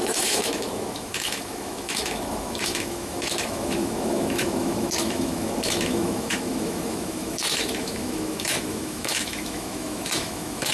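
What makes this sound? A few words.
model engine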